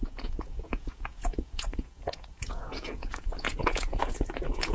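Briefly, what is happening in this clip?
Chewing and wet mouth sounds of someone eating soft layered cream cake: a steady run of sharp smacks and clicks.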